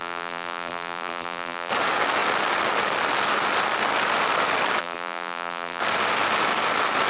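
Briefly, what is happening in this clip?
Steady hiss at a camera mounted on the outside of a moving Renault Clio rally car, from its tyres on the lane and air rushing past.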